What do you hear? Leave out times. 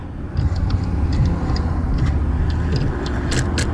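Steady low rumble of road traffic, with a Penn Slammer spinning reel being cranked to bring in a hooked fish.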